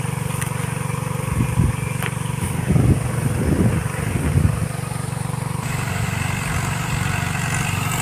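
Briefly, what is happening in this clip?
Farm tractor engine running steadily at a low drone.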